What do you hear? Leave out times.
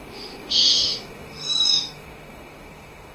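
Pied currawong nestling begging from the nest.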